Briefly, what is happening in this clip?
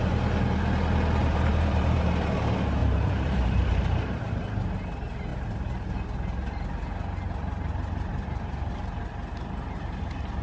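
Engine of a self-propelled boat lift running steadily as it drives with a boat hanging in its slings.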